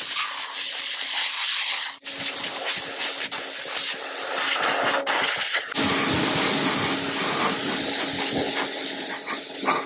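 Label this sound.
file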